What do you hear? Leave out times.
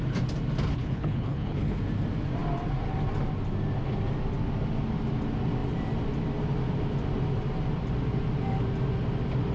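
Kubota 7060 tractor's diesel engine running steadily while powering an 80-inch Pronovost snowblower through heavy, wet snow.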